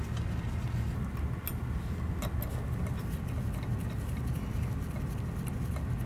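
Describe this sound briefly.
Scattered small metallic clicks of steel bolts being dropped into the holes of a linear ball rail and finger-tightened by gloved hands, over a steady low hum.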